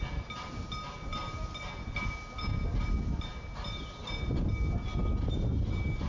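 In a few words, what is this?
steam locomotive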